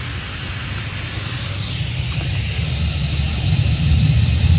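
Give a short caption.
Steady hiss of pressurized nitrogen escaping through a still-leaking brazed joint on an AC suction line, foaming through leak-detection solution, with a low rumble underneath.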